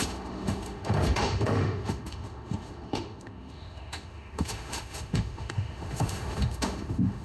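Hard-soled boots stepping on a concrete floor and the door of an old Chrysler Valiant being opened and handled: a series of sharp knocks and clacks, the loudest few close together about a second in.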